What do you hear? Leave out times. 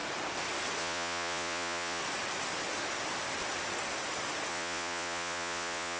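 Rain falling steadily on a garden and its broad banana leaves: a dense, even hiss that holds unchanged throughout.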